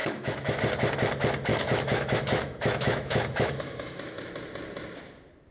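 Electric airsoft rifle firing on full auto in two long rapid bursts, the shots clattering over the gearbox motor's whir.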